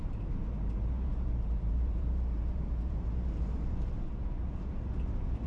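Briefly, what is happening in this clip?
Car on the move: steady low rumble of engine and tyres on the road.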